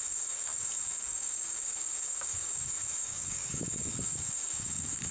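Steady, high-pitched insect chorus, an unbroken trilling drone, with a few faint low rumbles about three and a half to four and a half seconds in.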